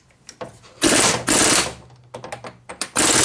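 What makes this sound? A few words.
power tool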